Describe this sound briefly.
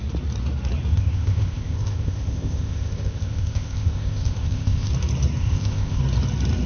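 Drag-racing car engines.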